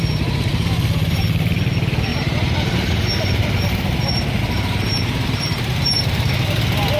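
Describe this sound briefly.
Several motorcycle engines running at low revs, with a crowd's voices over them.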